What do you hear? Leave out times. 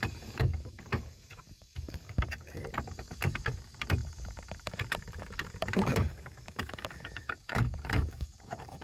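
Plastic trim tool prying at a Cadillac STS lower dashboard trim panel: irregular plastic clicks, creaks and knocks as the panel's retaining clips are worked loose.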